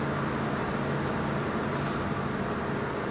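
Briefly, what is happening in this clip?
Steady hum of kitchen ventilation, a constant low drone with a few faint light ticks from the work at the cutting boards.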